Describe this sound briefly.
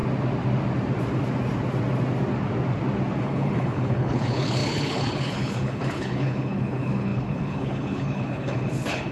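New York City R142-family subway train running at speed.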